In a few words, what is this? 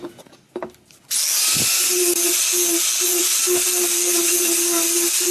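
power tools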